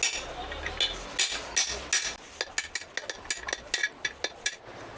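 Hammer striking a steel drift rod to drive a bearing onto a manual gearbox shaft: a run of sharp metallic taps, heavier and spaced out at first, then quicker and lighter from about halfway, stopping shortly before the end.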